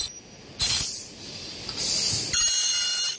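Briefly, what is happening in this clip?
High-frequency plastic welding machine working: five loud hissing bursts in quick succession, two of them carrying high whistling tones.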